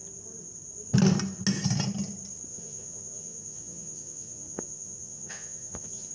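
Steady high-pitched insect trilling, typical of crickets, with a couple of short knocks about one and one and a half seconds in.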